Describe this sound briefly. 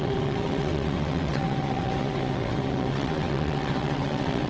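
Inside a moving city bus: steady engine and road rumble, with whining drivetrain tones that rise and fall in pitch as it runs.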